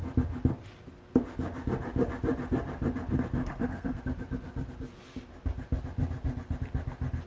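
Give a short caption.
Brown crayon scribbling on paper in quick back-and-forth strokes, shading in a large area.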